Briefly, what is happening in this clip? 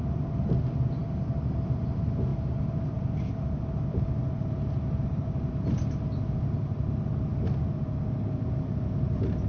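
Inside a 2009 NABI 416.15 transit bus, its Cummins ISL9 diesel runs steadily with a deep drone and a constant whine above it, while light clicks and rattles come and go.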